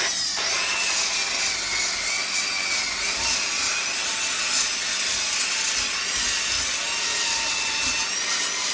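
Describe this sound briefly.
Hand drill with a flap disc grinding plasma-cutting marks off the edge of a steel spoke, the motor whine wavering under load.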